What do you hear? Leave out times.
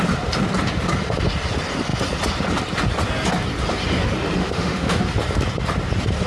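Passenger carriage of a steam railway running along the track, with a steady low rumble and frequent sharp clicks from the wheels on the rails, heard from an open carriage window.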